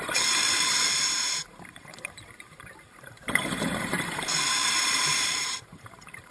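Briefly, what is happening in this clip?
A scuba diver breathing underwater through a regulator.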